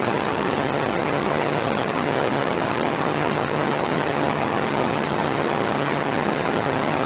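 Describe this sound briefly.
Kaslo River, a shallow mountain river, rushing over rocks in a steady, full roar of water.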